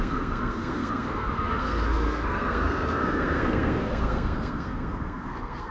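Road traffic noise from a passing vehicle, its engine and tyre noise slowly fading away.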